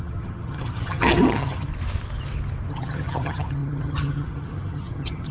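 A single splash on the pond surface about a second in, over a steady low rumble, with scattered faint high ticks.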